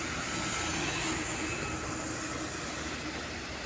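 Hino coal truck pulling two loaded dump trailers, its engine running with a steady drone along with tyre noise as it travels the road.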